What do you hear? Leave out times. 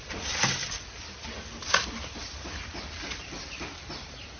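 Large plastic water jug being handled and set down over the pots on a wooden box: a few short knocks and clunks of hollow plastic.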